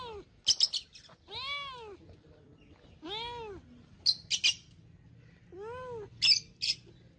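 A young tabby cat meowing over and over, four even meows each rising and falling in pitch, about one every one and a half to two seconds. Short, sharp, high chirps come between the meows.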